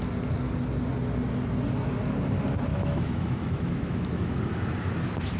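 Steady low background rumble, like road traffic, with a few light clicks and taps; the sharpest tap comes about five seconds in.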